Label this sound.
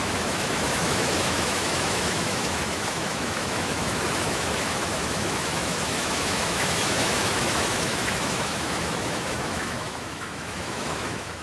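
rain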